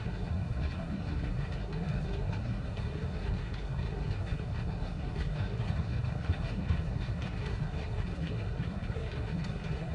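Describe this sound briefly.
Running noise of a Bombardier Innovia APM 100 rubber-tyred people-mover car, heard from inside.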